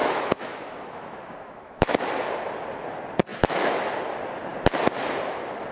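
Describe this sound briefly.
Argento Matrix small-calibre firework battery firing.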